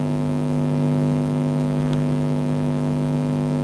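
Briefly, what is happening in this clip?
Steady low electrical mains hum with a stack of even overtones.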